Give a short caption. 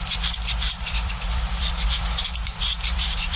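Utility knife blade shaving wood off a coloured pencil by hand.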